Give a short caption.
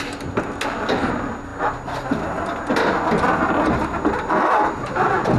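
A run of sharp knocks, clanks and scrapes.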